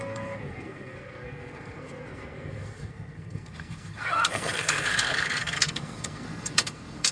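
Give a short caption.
Tractor ploughing: a steady engine hum under a low rumble, with scattered ticks and clicks as soil and clods scrape over the steel plough bodies.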